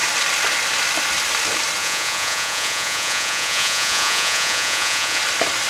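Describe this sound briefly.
Chopped raw rooster meat sizzling in hot oil on a base of fried onions and tomatoes in a cooking pot: a steady hiss, with a few faint clicks.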